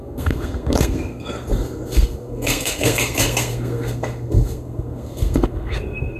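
Pull-chain switch on a Hampton Bay Kodiak ceiling fan clicking several times as the chain is pulled, with the metal bead chain rattling. A low motor hum comes in about two seconds in, on a fan whose capacitor has gone bad.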